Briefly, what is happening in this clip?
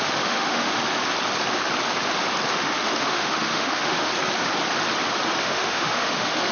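Shallow mountain stream cascading over rocks: a steady, even rush of splashing water.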